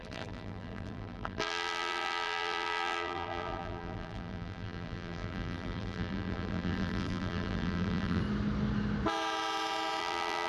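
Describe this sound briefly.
Norfolk Southern business train's F-unit diesel locomotive sounding its air horn as it approaches.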